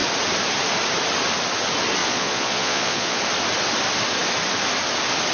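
Small forest waterfall in high flow after heavy rain, water rushing and splashing over rocks in a steady, even rush with no break.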